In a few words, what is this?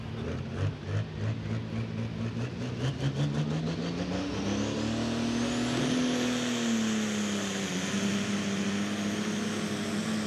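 tractor engine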